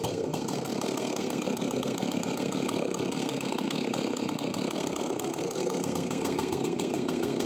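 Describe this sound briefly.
Husqvarna 285CD two-stroke chainsaw at full throttle cutting a disc off a log. The engine pitch dips under load mid-cut.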